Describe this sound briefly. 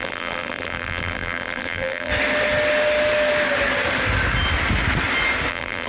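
Model freight train rolling along its track: a steady rolling rumble with faint, regular ticks.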